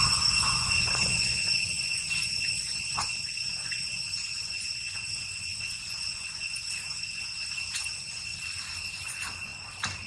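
Steady, high-pitched insect chorus, several even tones held at once, with a few faint clicks.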